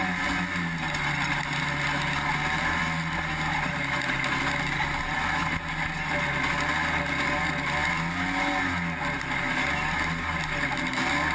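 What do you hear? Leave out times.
Pilot FL400 dune buggy's engine running steadily as it drives across sand.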